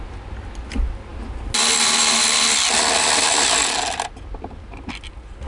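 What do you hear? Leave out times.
Cordless power screwdriver fitted with a T10 Torx bit driving the screws that hold a speaker housing in place.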